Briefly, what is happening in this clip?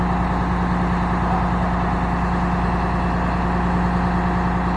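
Crane's engine running steadily with a low hum while the crane holds the lifted church turret on its cables.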